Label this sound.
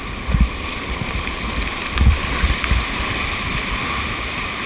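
river rapids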